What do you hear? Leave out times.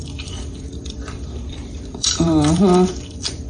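Biting and chewing a crispy fried pork rib: a few sharp crunches and soft mouth sounds.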